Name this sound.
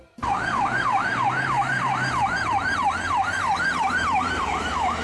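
ambulance siren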